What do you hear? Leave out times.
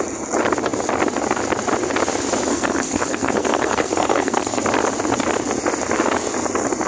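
Suzuki GN125's single-cylinder four-stroke engine running while riding at road speed, largely covered by wind rushing and buffeting over the microphone.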